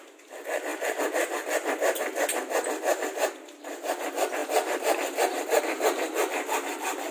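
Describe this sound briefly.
Hand saw cutting through plywood in rapid, even back-and-forth strokes.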